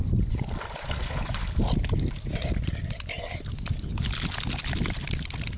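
Water splashing and dripping as an English springer spaniel swims ashore and wades into the shallows, with a burst of quick splashing a little after three and a half seconds in. Wind rumbles on the microphone throughout.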